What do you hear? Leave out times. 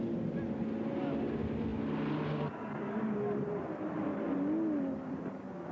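Racing car engines running at high revs, with several engine notes rising and falling as the cars pass and shift.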